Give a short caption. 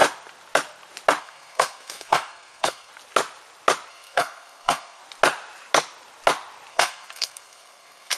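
TOPS Tom Brown Tracker knife chopping into a small barked log.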